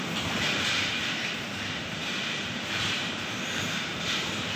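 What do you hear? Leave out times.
Steady loud roar of a pig barn's large ventilation fans.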